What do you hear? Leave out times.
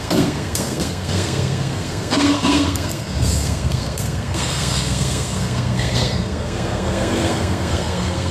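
Short metallic clicks, clinks and taps of a refrigerant gauge hose and its brass fittings being handled and connected at a freezer compressor's service pipe, scattered over a steady low hum.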